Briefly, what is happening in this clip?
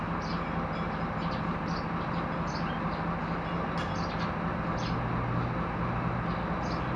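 Truck engine idling steadily, with a constant low hum.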